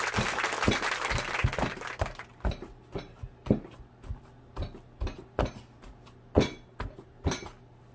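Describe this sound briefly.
Wooden masher pounding boiled potatoes in a plastic bowl.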